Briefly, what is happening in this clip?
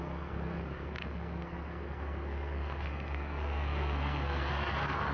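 Road traffic passing close by: several vehicles go by one after another, each swelling and fading.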